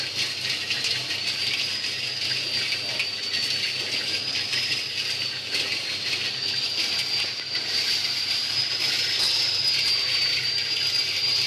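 Commercial popcorn seasoning machine running, its drum turning: a steady low motor hum under a high whine that wavers slowly up and down in pitch, with a constant hiss.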